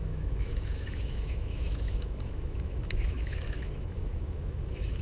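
A fishing reel cranked in short spells, a whirring that comes and goes about every couple of seconds, as the line is wound in against a snagged stick rather than a fish. Under it runs a steady low rumble of wind and handling on the camera.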